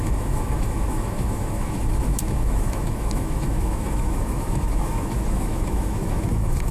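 Cabin noise of a moving car heard through a dashcam: engine and tyres making a steady low rumble, growing louder over the last couple of seconds.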